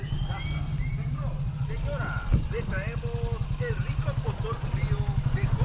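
A steady low engine rumble with a fast, even pulse, like a vehicle idling close by, with faint voices over it.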